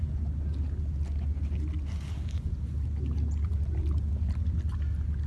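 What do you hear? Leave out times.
A dog chewing and biting into watermelon: a scatter of short, irregular crunching clicks over a steady low rumble.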